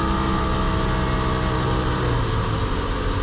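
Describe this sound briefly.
Vehicle engine running under load, revving up and easing off again and again.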